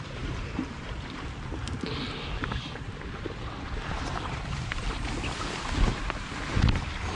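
Shallow creek water running over gravel, with a low rumble of wind on the microphone and a few small knocks; a sharper thump comes about six and a half seconds in.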